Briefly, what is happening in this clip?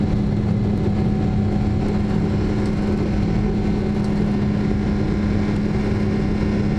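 Jet airliner engines heard from inside the cabin as the plane climbs away after takeoff: a loud steady drone with a strong low hum running through it.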